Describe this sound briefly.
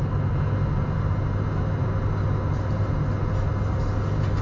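Puzhen-built B-type metro train standing at a station with a steady low hum from its equipment.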